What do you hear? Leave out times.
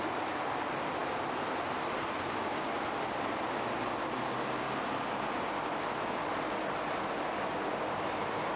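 Steady, loud rushing noise with a faint low hum underneath, unchanging throughout.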